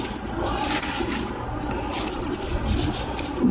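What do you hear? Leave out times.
Spiral-cut paper strip rustling and crinkling as it is handled and rolled in the hands: a run of light, irregular crackles.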